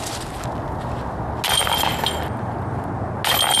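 Metal chains of a disc golf basket jingling and clinking twice: once about one and a half seconds in, lasting under a second, and again shortly before the end.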